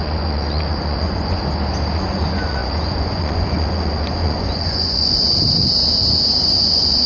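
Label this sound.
insects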